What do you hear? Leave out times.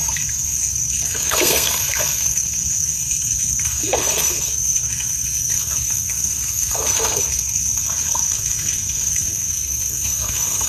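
A hooked smallmouth bass splashing and thrashing at the water's surface beside a kayak, in short irregular bursts during the fight, over a steady high insect drone.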